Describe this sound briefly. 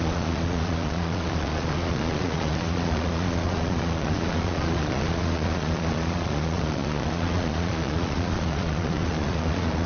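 Seawash from the stern of a cross-channel ferry: a steady, loud rush of churned water in the ship's wake, swelling gently now and then, over a low steady rumble.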